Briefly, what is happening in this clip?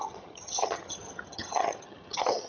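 A golden retriever puppy and a kitten crunching dry kibble from a shared bowl.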